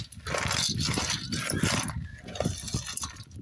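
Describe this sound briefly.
Roasting palm kernels rattling and clinking against a steel pot as they are stirred with a wooden stick over a wood fire.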